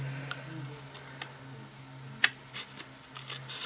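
Scissors trimming the excess paper at a card's edge: a few faint, separate snips, the sharpest about two and a half seconds in, over a low steady hum.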